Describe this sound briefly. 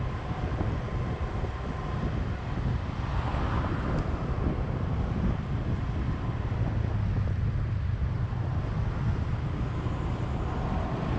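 Steady road and engine rumble from a vehicle driving along a town road, with wind on the microphone. Other vehicles pass now and then.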